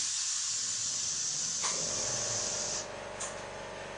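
Pneumatic screen-printing machine for woven bags: compressed air hisses loudly as its air cylinders drive the print carriage across the screen. The hiss starts sharply, loudest at first, and dies down about three seconds in. A steady motor hum starts about two seconds in.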